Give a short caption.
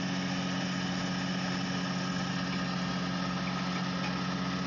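Heavy diesel engine idling steadily with a low, even drone.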